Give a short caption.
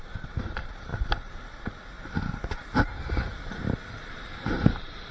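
Ocean surf washing over the sand close by.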